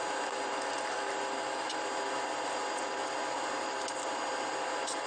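A few light clicks of small tools and parts being handled on a workbench, four in all, over a steady hiss with faint hum tones.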